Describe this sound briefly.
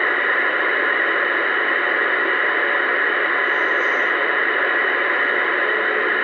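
Uniden Bearcat 980SSB CB radio on channel 19 AM, its speaker giving steady static hiss with nobody talking.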